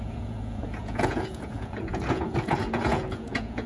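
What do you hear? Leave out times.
Steady low rumble of a car's engine and road noise heard inside the cabin while driving.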